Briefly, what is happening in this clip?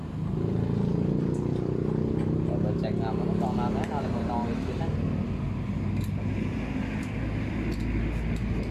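A motorcycle engine running steadily.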